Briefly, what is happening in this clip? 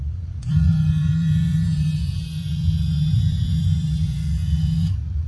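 Gillette ProGlide Power razor's battery-powered vibration motor buzzing.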